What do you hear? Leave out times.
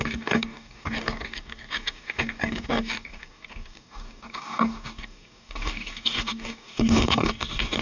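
European badgers nosing, pawing and rubbing against a ground-level action camera. The result is irregular bouts of knocking, scraping and fur brushing on the housing and microphone.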